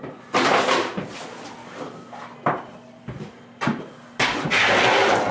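Handling noise from someone working close to the microphone: a string of sharp knocks and clatters, then about a second of rustling or scraping just past the middle.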